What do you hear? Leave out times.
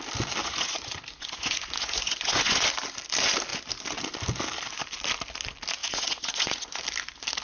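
Silver foil trading-card packs being torn open and handled, a continuous crinkling and crackling of foil wrappers with sharp tearing sounds and a few louder stretches of crinkling.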